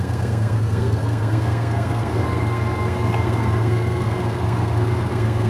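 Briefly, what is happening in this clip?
Vehicle engine idling steadily, a continuous low hum.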